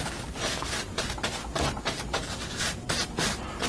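A paintbrush stroking clear coat onto a painted canvas: a string of soft, irregular brushing strokes.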